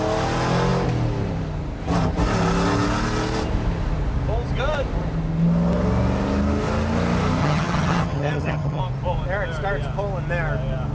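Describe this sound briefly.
Custom 1966 Chevrolet Chevelle's Chevy V8 accelerating on the road, its note climbing in pitch and dropping back several times as it pulls up through the gears.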